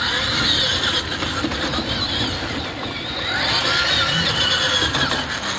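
Radio-controlled monster trucks' motors and gears whining as they race, the pitch wavering up and down, over a rough noise of tyres on dirt.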